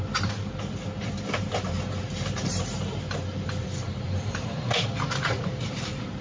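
Steady low electrical hum with a thin higher tone, and a scattered series of faint clicks and taps of small objects being handled. The sharpest tap comes about four and a half seconds in.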